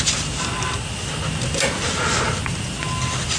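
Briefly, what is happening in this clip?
A mechanic breathing heavily while fitting a cotter pin by gloved hand, with a couple of faint metal clicks.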